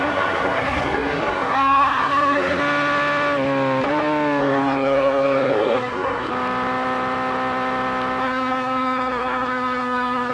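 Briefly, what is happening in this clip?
Yamaha R6 inline-four with an Akrapovic full exhaust system running under load, its pitch mostly holding steady. The pitch drops suddenly a couple of times.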